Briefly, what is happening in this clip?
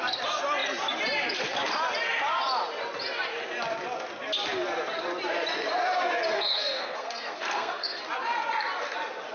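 Basketball being dribbled on a hardwood gym floor during play, with players' and spectators' voices calling out. The sound echoes in a large gym.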